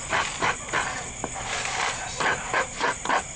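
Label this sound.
hand work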